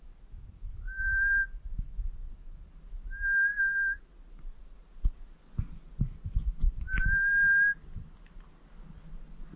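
A person whistling three short, level whistles, each under a second long, to make a moose stop and look up. Handling knocks and clicks come between the second and third whistles, the sharpest right as the third begins.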